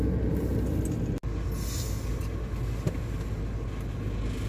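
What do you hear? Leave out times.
Car cabin noise while driving: a steady low rumble of engine and tyres on the road, heard from inside the car.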